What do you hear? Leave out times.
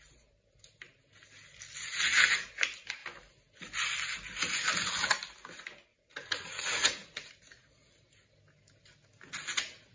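Cardboard being cut and torn by hand.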